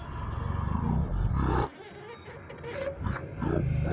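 Deep, growling roar from a horror-film soundtrack. It swells for about a second and a half and cuts off sharply, then a second growl comes near the end.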